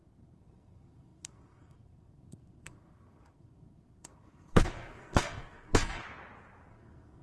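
Small firecrackers going off one after another: a few faint pops, then five sharp bangs, three about half a second apart starting about four and a half seconds in and two more near the end, each trailing off in a short echo.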